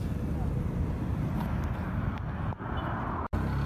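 Road traffic on a busy main road: motor vehicles passing close by with a continuous low rumble, and one passing vehicle swells louder about three seconds in. The sound cuts out for an instant just after that.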